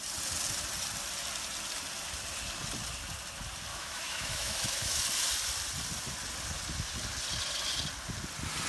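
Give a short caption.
Bitimec single-brush wash machine running.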